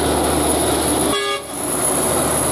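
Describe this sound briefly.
Diesel engine of a FAW JH6 tractor unit running steadily as it hauls a lowbed trailer past, with a horn sounding.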